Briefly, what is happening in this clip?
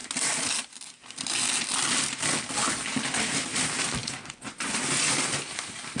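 Brown kraft paper wrapping on a cardboard parcel crumpling and crinkling as it is handled and pulled off by hand, in a run of rustling bursts with a couple of short pauses.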